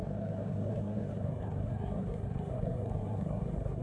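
Outboard motor running steadily at slow trolling speed, an even drone that holds its pitch throughout.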